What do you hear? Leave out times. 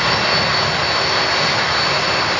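Boeing 747-400ER's four General Electric jet engines running at taxi power as the airliner passes close by. A steady rushing noise carries high-pitched whines and fades slowly as the aircraft moves on.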